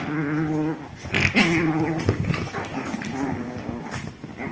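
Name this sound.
dog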